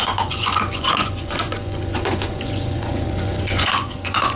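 Open-mouthed chewing of a hard, compressed stick of Oshidori milk cake candy: short crisp crunching clicks in irregular clusters of bites.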